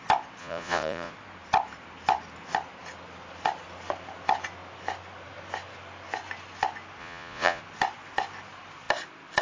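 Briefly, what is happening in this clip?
A cleaver chopping kro vanh stalks on a chopping board.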